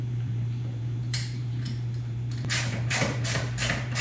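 Socket ratchet tightening nuts onto a wind-screen bracket: a single click about a second in, then from a little past halfway a run of short ratcheting strokes, roughly three a second.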